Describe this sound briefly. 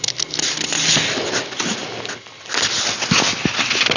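Paper rustling and crinkling close to a lectern microphone, in several uneven bursts.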